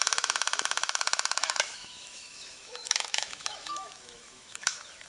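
Laysan albatrosses' courtship dance: a rapid, even clatter of bill-clapping lasting about two seconds, followed by a few single clacks and short calls.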